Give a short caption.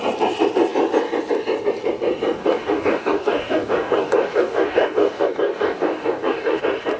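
LGB garden-scale model train running along its outdoor track.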